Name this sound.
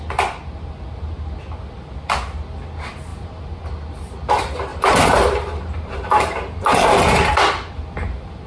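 cutoff saw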